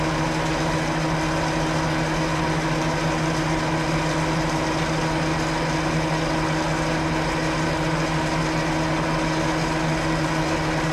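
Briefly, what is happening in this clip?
Milling machine running at 340 rpm with an end mill cutting a 1 mm deep flat in a metal workpiece under hand feed: a steady machine hum with constant cutting noise.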